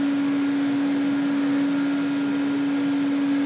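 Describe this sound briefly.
Steady low hum: one unchanging tone over faint hiss.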